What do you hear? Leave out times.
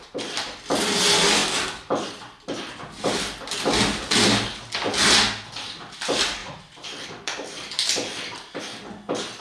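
Rexine leathercloth wall covering being ripped off the interior panels of an AEC Routemaster bus: repeated irregular tearing and scraping noises, with a few knocks in between.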